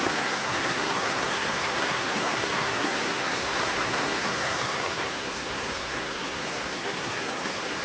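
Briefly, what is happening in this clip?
Steady rush of running water, like a stream, with no distinct events.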